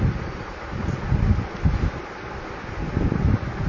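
Air buffeting the microphone: irregular low rumbling gusts over a steady hiss.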